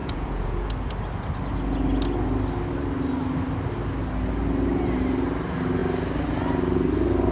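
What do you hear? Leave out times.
Low, steady rumble of a running vehicle engine.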